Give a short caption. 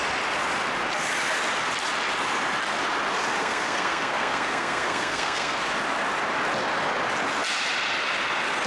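Loud, steady rink noise during an ice hockey game, with many short sharp sounds scattered through it.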